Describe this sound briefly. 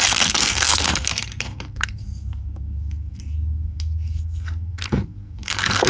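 Soap wrappers, the first a clear plastic film, crinkling and tearing as bars of soap are unwrapped by hand, in several bouts with short quieter pauses between.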